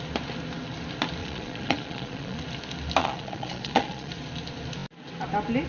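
Chopped vegetables and soya chunks sizzling in hot oil in a pressure cooker while a spatula stirs them, with scattered sharp knocks of the spatula against the pot. The sound cuts out briefly about five seconds in.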